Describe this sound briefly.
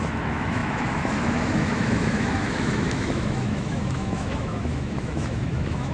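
Snowy city street ambience with wind rumbling on the microphone and road traffic going by.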